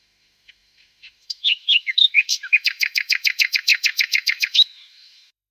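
A songbird singing: a few scattered chirps, then a fast, even trill of about nine notes a second that stops about four and a half seconds in.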